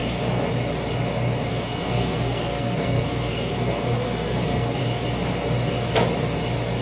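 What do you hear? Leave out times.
Steady hum of woodworking machinery running, holding a few fixed tones.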